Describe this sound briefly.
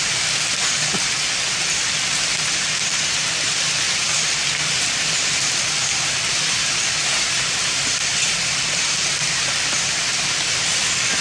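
Steady rain falling, an even hiss with a few faint scattered drip ticks.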